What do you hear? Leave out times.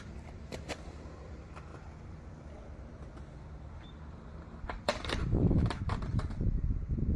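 Skateboard trick on a concrete ledge: a few scattered clicks.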